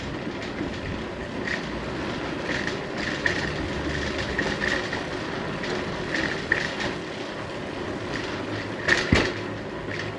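A bicycle ridden over asphalt: steady tyre and road rumble with many small ticks and rattles, and two sharp knocks about eight and a half seconds in.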